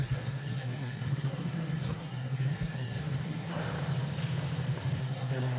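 A steady low rumble with a hiss over it, starting abruptly and running on unchanged, like a sound cue played over a stage blackout. A few faint clicks sound over it.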